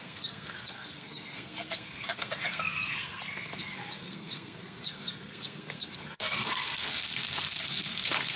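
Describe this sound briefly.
Chickens clucking over the crackle and sizzle of chicken pieces deep-frying in a wok of hot oil, with sharp pops of spitting oil.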